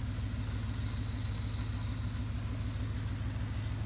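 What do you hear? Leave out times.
1995 Dodge Ram 1500's engine idling steadily, heard up close in the engine bay.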